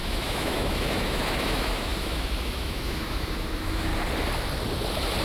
Tamsui District, New Taipei City, Taiwan - Sound of the waves
On the beach, Sound of the waves